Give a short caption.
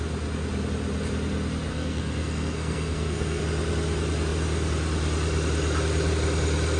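2012 Kia Rio's 1.6-litre GDI four-cylinder engine running.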